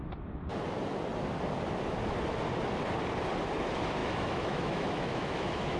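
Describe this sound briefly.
Surf breaking and washing up a sandy beach, mixed with wind on the microphone.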